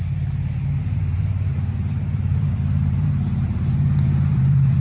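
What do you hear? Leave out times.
Jet airliner passing overhead.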